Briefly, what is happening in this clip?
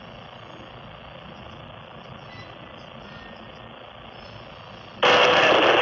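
Railroad radio scanner.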